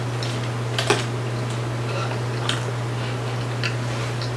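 Sparse crisp clicks and crunches of someone eating fried seafood, chewing and handling the battered pieces, over a steady low hum.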